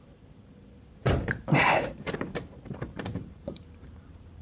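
Metal Allen key working inside a uPVC door's lock case through the empty euro-cylinder hole, pushing at the latch: a sharp click about a second in, then a short scrape and a few light ticks.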